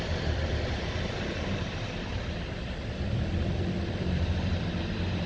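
Vehicles driving through floodwater across a road, their tyres throwing up a steady wash of splashing water. A pickup truck's engine hum grows louder in the second half as it ploughs through the water.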